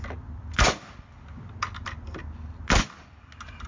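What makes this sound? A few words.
nail gun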